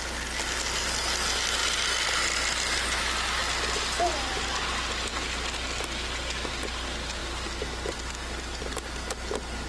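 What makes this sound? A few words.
model train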